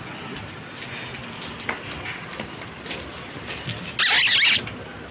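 A Dogo Argentino puppy gives one sharp, high-pitched squeal lasting about half a second, some four seconds in, during rough play. Faint scattered clicks come before it.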